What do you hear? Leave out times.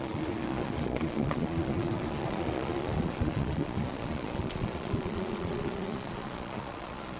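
Subaru Legacy B4 2.0GT spec.B's turbocharged 2.0-litre flat-four (boxer) engine running, first at a steady idle.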